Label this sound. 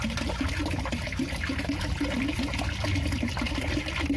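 liquid pouring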